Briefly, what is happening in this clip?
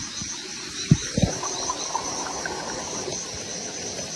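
Forest insects chirping in a steady high-pitched chorus, with a fainter pulsing trill just beneath it. A few sharp clicks or snaps break in.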